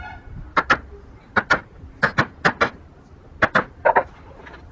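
Wood chisel driven into a hardwood block by mallet blows, chopping out the slot of a bridle joint. There are about a dozen sharp strikes, mostly in quick pairs about a second apart.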